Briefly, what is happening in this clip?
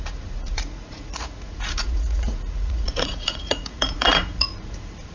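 Wooden knife scooping butter from a plastic tub and scraping it across crisp, dry toast: irregular short scrapes and light clicks.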